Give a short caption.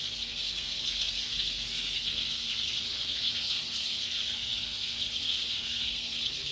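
A dense, unbroken chorus of many birds chirping and calling, with no pauses.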